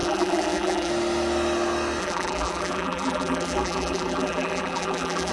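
TEANDE 1800 W electric pressure washer running while spraying, a steady motor-and-pump hum over the hiss of the spray. The owner thinks it seems almost to be cavitating, as if still trying to build pressure.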